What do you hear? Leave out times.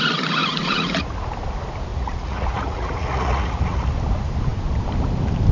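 Rain pattering on the plastic bag over the camera.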